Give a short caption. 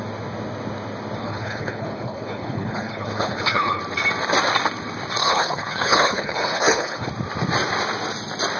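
Outdoor wind noise rumbling on a hand-held camera's microphone.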